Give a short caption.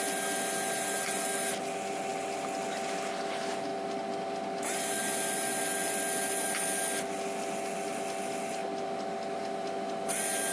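Emco Compact 5 CNC lathe's electric toolchanger turret indexing through six tool positions.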